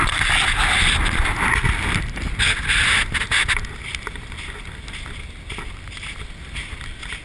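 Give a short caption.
Footsteps crunching and squelching through snow and slush, small irregular crunches throughout.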